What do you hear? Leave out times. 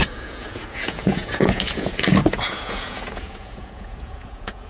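Handling knocks and clicks as a handheld camera is moved around a car's interior.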